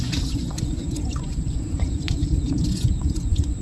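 Water sloshing and trickling as a fine-mesh shrimp net is handled in waist-deep river water, with scattered small splashes and drips. A steady low rumble runs underneath.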